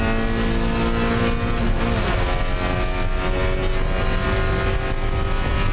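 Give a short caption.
Spec Miata's four-cylinder engine at full throttle, heard from inside the stripped cockpit over loud road and wind noise.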